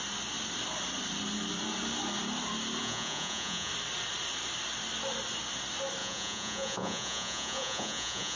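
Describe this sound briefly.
Steady hiss of steam, as from a pressure cooker of beans on the stove.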